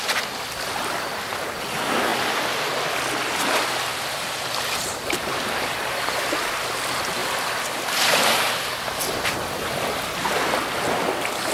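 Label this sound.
sea waves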